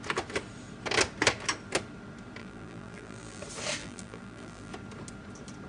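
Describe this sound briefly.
Sheet-metal optical disc drive being fitted back into a desktop computer's drive bay: scattered clicks, knocks and scrapes of metal and plastic.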